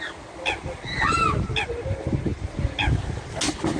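Mute swan cygnet giving short, arched, wheezy calls several times, then a single loud splash about three and a half seconds in as it drops from the concrete bank into the water.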